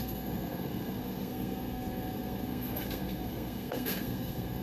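Steady indoor hum of a convenience store's machinery, with one sharp click just before four seconds in and a couple of fainter ticks after it from handling cups and bottles at the coffee counter.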